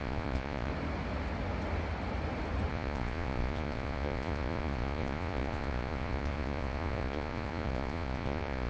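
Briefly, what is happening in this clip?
Steady roar of a heavy rainstorm and floodwater from an overflowing stream rushing down a road in waves, with scattered faint ticks.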